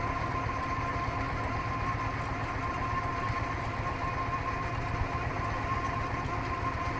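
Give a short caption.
Mini combine harvester's engine running steadily.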